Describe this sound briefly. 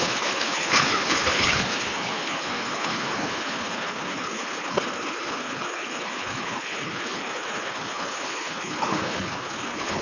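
Shallow, muddy stream rushing steadily over stones and gravel.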